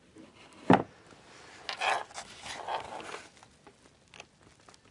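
A sharp thump about half a second in, followed by a second and a half of rustling and scraping, as of hands and clothing handling objects; a few faint ticks near the end.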